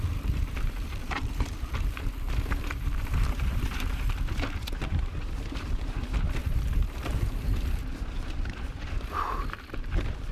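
Mountain bike ridden fast down rocky singletrack, heard from a handlebar-mounted action camera: heavy wind rumble on the microphone, with the tyres and frame clattering in many sharp knocks over the rock.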